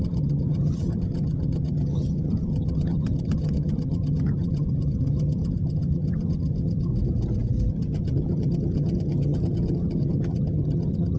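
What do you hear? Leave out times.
Steady, low engine and road noise of a car driving, heard from inside its cabin.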